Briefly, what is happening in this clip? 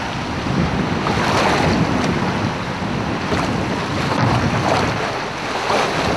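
Gusty wind buffeting the microphone, with irregular knocks and pops, over water splashing and lapping.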